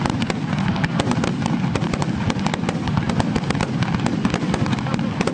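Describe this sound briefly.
Rapid-fire barrage of aerial fireworks shells bursting overhead at close range.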